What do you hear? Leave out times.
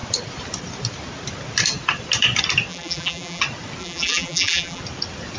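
Scattered light clicks and knocks from a graphite spinning reel being turned over and handled, its handle and body parts clicking.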